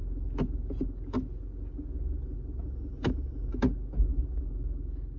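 Toyota 1GD-FTV 2.8-litre four-cylinder turbodiesel idling, heard inside the cabin, with several sharp clicks from the automatic gear selector being moved and a low thump about two-thirds of the way through. The thump is the harsh jerk of the automatic transmission engaging drive, a fault the owner expects the transmission software update to fix.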